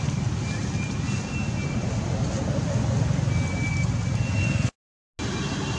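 Steady outdoor background noise, heaviest in the low range, with a few short, thin high tones over it. It cuts out completely for about half a second about four and a half seconds in.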